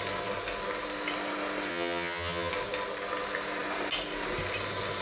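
Electric hand mixer running with its beaters in a stainless steel bowl, the beaters ticking against the metal, with one sharp knock about four seconds in.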